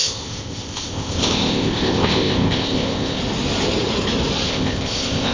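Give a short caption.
Kansas City Southern freight train's autorack cars rolling past close by, the steady noise of steel wheels on rail.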